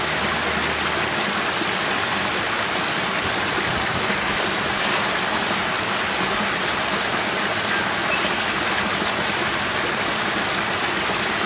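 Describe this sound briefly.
Spring water spilling out of a cave mouth in a small cascade over rocks into a pool: a steady splashing rush of falling water.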